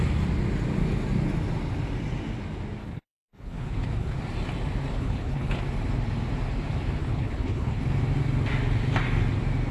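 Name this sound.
traffic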